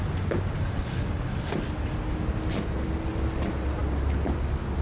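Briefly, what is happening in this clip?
A vehicle engine idling with a steady low rumble.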